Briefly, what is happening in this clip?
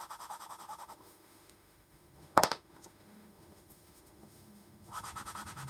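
Grey compressed charcoal stick scratching back and forth on drawing paper in quick strokes, in two runs.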